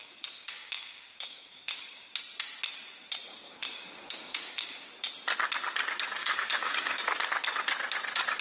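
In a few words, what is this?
spices in bowl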